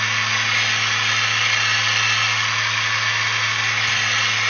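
Enamelling torch flame burning steadily under a steel mesh trivet, a continuous hiss over a low hum, drying the wet-packed cloisonné enamel before it is fired.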